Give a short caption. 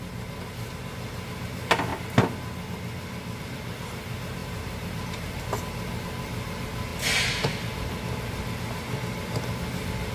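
Steady low hum of an idling engine.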